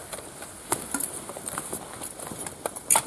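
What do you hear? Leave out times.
Camp cooking gear being handled and set out on the ground: scattered small clicks, clinks and knocks.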